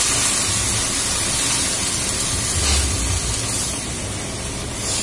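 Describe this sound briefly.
Stir-fry of broccoli, carrot and meat sizzling in a frying pan as soy sauce goes in.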